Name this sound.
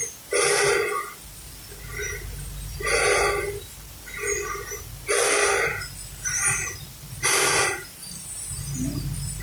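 breathing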